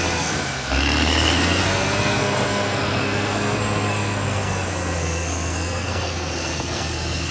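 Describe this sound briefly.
Caterpillar D6R XL crawler bulldozer's diesel engine working under load as it pushes soil. The engine note sags in pitch and recovers a few times as the blade bites in.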